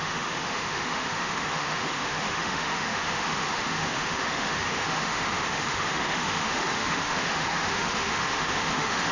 Leliūnų sen., Lithuania, spring's streamlet